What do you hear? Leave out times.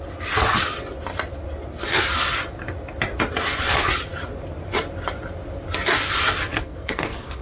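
Pages of a CD album's photobook being turned and smoothed by hand.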